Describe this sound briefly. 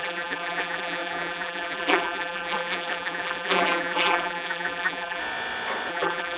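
Steady machine hum with a high whine from an unseen running appliance. Over it come a few sharp clicks and knocks of hands handling the furnace's sheet-metal burner compartment.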